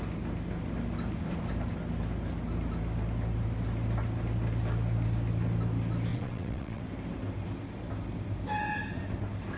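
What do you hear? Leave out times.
Uerdinger railbus (class 798) running along a branch line.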